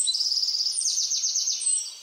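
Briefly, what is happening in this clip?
Songbirds singing in woodland.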